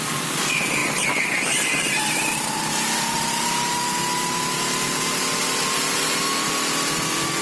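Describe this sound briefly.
Go-kart engine heard from on board at racing speed, its pitch climbing steadily as it accelerates.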